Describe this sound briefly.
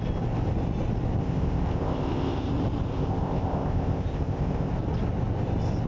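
Touring motorcycle's engine running steadily at cruising speed, with wind rushing over a microphone mounted on the bike.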